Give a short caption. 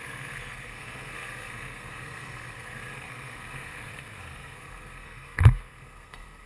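Honda CBR600 inline-four running at low speed, heard muffled through a helmet-mounted action camera's case, with steady wind noise.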